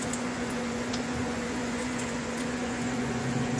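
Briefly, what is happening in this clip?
Potato pieces frying in hot oil in a nonstick pan: a steady sizzle with occasional sharp pops. A steady low hum runs underneath.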